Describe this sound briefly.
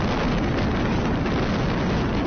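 Steady, heavy wind noise on the microphone of a Bajaj Pulsar UG3 motorcycle cruising at highway speed, with the bike's single-cylinder engine and tyre noise running underneath.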